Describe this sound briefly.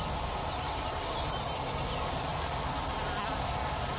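Steady low buzzing of flying insects.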